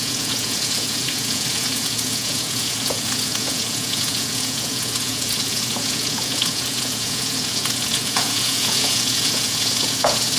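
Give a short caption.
A spoon stirring hot orzo, chicken and frozen broccoli in a large stainless steel mixing bowl, with a few light clinks of the spoon against the bowl.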